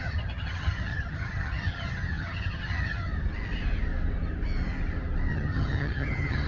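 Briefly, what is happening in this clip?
A large flock of birds calling, with many short calls overlapping continuously over a steady low rumble.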